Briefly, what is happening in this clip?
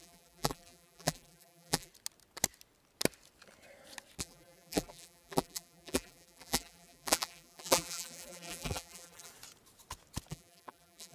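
A knife being batoned through a short upright log.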